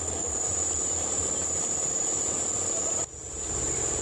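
Insects calling with one steady high-pitched drone, which cuts out for a moment about three seconds in, over a low rumble.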